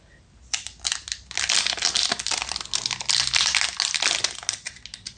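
Pokémon TCG Celebrations foil booster-pack wrapper crinkling in the hands as it is worked open at the top crimp; the dense crinkling starts about half a second in and stops shortly before the end.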